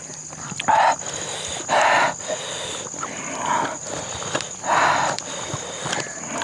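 Close-up eating sounds: several short crunchy bites and chewing of raw cucumber, about one every second or so, picked up by a clip-on microphone.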